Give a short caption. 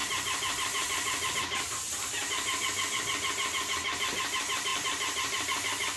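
X9 airless paint sprayer running under load as paint is sprayed from the gun: a rapid, even pump chatter under a steady high hiss of atomised paint.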